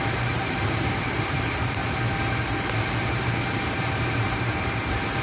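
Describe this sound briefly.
Desktop PC's stock AMD CPU cooler fan, with the case fans, spinning at high speed as a loud, steady rush of air over a low hum, because the overclocked Phenom X4 9850 is under a full Prime95 stress load.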